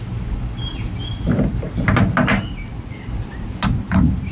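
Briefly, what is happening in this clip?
Scattered light knocks and clinks of metal tools being handled.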